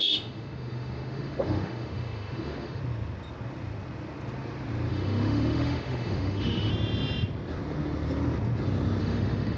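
Motorcycle engine heard from the rider's seat as the bike accelerates along the road, its note rising and growing louder about four and a half seconds in. A brief high-pitched beep comes about six and a half seconds in.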